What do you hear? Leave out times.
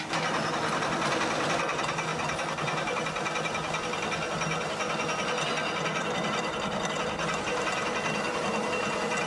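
Three-roll thread rolling machine with automatic tube loader running.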